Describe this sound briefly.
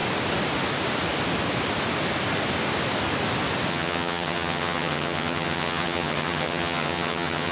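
A steady, even hiss with no distinct knocks, clanks or voices.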